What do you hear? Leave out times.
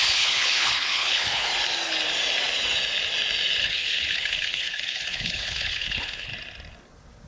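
Angle grinder with a sanding disc grinding the damaged end of a steel shaft.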